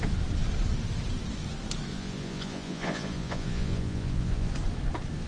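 Hands working a fishing net through waterside plants from a small boat: leaves rustling, with scattered light clicks and small splashes over a steady hiss.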